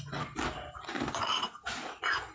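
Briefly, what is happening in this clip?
Cutlery clinking and scraping against a dish in a quick, uneven run of taps, each with a brief metallic ring.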